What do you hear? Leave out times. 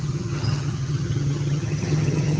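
A motor engine running with a steady low hum.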